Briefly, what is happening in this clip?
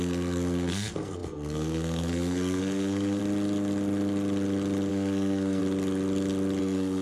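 Freshly rebuilt 2.0 litre Ford Pinto OHC four-cylinder engine (1991 202 block) running steadily on its first test run.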